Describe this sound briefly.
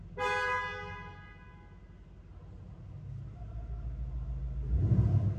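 2024 Mercedes-AMG GLS63's twin-turbo V8 idling.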